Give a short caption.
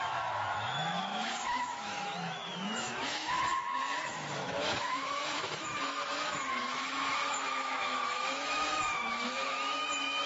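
Drift car's engine revving up and down again and again while its rear tyres squeal and smoke in a sustained drift.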